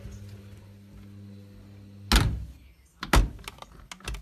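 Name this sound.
dryer door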